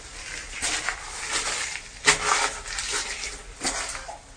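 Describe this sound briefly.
Footsteps and clothing rustle on a muddy, stony tunnel floor: a few irregular, slow steps.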